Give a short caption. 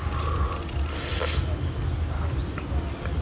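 Outdoor ambience.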